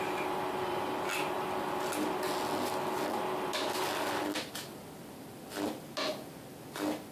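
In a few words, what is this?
transformer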